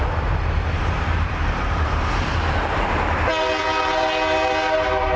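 Approaching diesel freight locomotive rumbling, then sounding one steady horn blast from about two-thirds of the way in, held on, as it nears the grade crossing.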